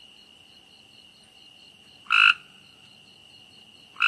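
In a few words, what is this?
frog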